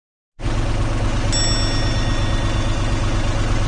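Car engine running steadily with a low hum, cutting in abruptly after silence about half a second in. A single bright chime rings about one and a half seconds in and fades out.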